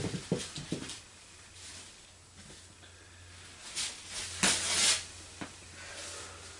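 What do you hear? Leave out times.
Paper towel rustling and a few light knocks of handling as excess grease is wiped off a tapered roller bearing.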